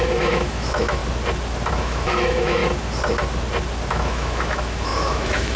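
Stainless steel sink being handled and set into a countertop cutout: scattered light clicks and taps of the metal against the counter, with short rustling scrapes as it is lowered in and pressed down onto its butyl-tape seal.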